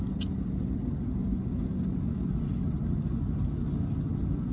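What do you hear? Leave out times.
Car driving at steady road speed, heard from inside the cabin: a continuous low rumble of tyres and engine with a drone that drifts slightly in pitch.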